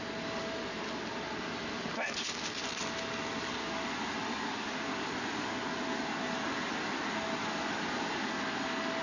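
Steady background hiss with a faint constant whine. About two seconds in comes a single short spoken word, followed right after by a quick run of light clicks.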